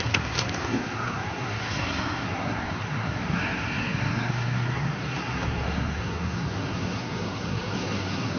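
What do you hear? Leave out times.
Parking-lot traffic ambience: a steady low hum of road vehicles.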